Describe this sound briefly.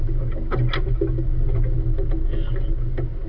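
Motorboat engine idling steadily with a low, even rumble.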